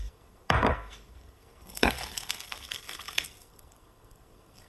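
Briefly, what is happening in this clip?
Kitchen handling sounds: a run of irregular knocks and taps on wood and dishes.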